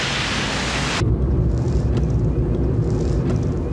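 Hiss of car tyres and spray on a wet, rain-soaked road, which cuts off sharply about a second in. A steady low rumble of a car on the move follows, with a few faint ticks.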